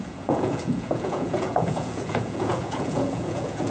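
Footsteps and shuffling of a group of people walking across the wooden deck planks of a ship's gun deck: irregular knocks and scuffs over a low murmur.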